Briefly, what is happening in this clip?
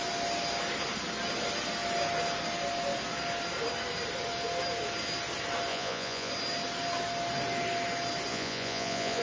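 Vacuum cleaner running steadily with a constant whine, its floor head being pushed across a tiled floor.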